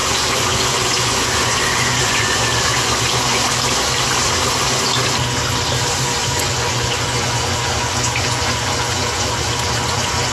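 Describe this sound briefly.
Sweet potato chunks deep-frying in oil in a metal wok: a steady sizzle with scattered small pops.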